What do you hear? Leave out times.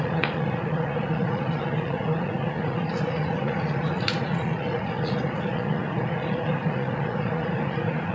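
A metal zipper and pins being handled against fabric.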